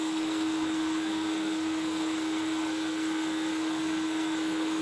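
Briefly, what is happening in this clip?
Shop vacuum dust extractor running steadily: a constant rush of air with an unchanging motor hum.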